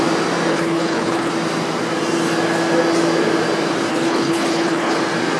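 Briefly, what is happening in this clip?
R68 subway train standing in the station with its on-board equipment running, giving a steady hum with two low droning tones.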